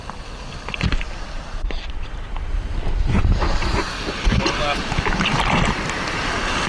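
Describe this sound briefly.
Breaking ocean surf and whitewater washing around a camera held at water level, with a steady rush of churning water.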